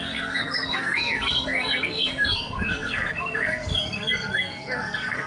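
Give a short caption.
White-rumped shama (murai batu) singing a continuous, rapid stream of varied whistled and harsh phrases, quickly rising and falling in pitch.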